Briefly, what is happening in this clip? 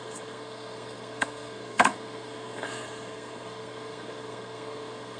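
Handling sounds while taping a hockey stick blade.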